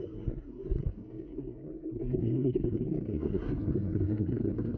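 Underwater at the camera: a scuba diver's exhaled air bubbling out of the regulator, a low bubbling rumble that swells about two seconds in and stays loud.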